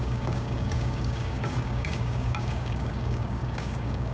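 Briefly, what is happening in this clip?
Pork belly cubes and shrimp paste sizzling in a stainless steel pan while being stirred with a wooden spatula. The spatula gives a few sharp knocks and scrapes against the pan, over a steady low hum.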